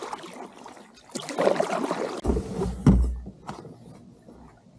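Water swishing around a kayak and paddle, then a single sharp knock against the kayak with a brief deep rumble about three seconds in, followed by a few faint clicks.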